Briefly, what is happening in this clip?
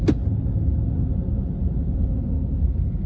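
Intercity bus heard from inside the cabin while driving on the highway.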